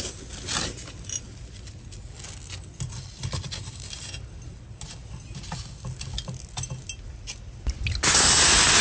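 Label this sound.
water pouring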